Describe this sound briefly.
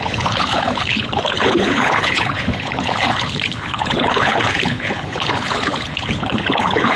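Kayak paddle strokes in calm river water.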